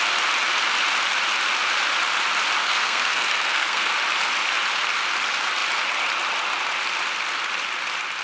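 Large theatre audience applauding, a steady wash of clapping that dies away near the end.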